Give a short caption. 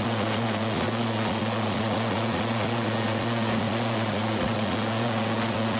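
Diesel engine of a Hammel mobile shredder running steadily.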